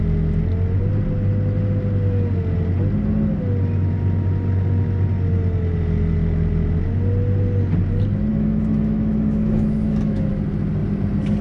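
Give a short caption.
Backhoe's diesel engine running steadily under digging load, heard from inside the cab. A hydraulic whine rises and falls in pitch as the boom and bucket work the trench.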